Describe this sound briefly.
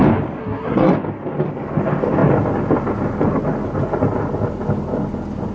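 Thunder.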